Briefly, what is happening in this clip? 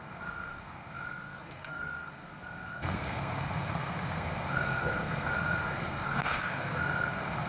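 A golf club striking a ball off the tee.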